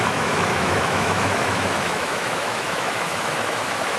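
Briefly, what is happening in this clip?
Woodland stream running over small rocky cascades.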